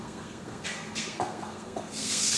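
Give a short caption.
A few short scratches of a marker writing on a whiteboard.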